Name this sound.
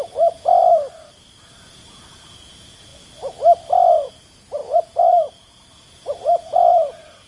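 dove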